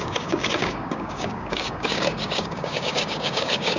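A brush scrubbing surfaces in a car's engine bay to work degreaser in: quick, scratchy back-and-forth strokes, irregular at first and settling into a steadier rhythm of a few strokes a second in the second half.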